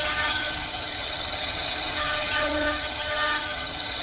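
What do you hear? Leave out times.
CNC router spindle running at high speed, its bit carving a row of rounded beads into a wooden board. A steady whine.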